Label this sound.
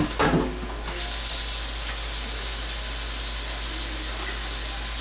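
faucet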